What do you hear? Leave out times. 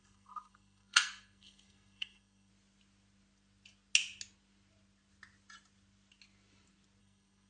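Ring-pull tin of tuna being opened by hand.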